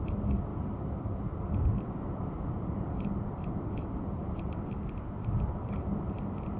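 Steady road and engine noise inside a car cruising on a motorway at about 57 mph: a low rumble of tyres on the road, with a couple of brief swells.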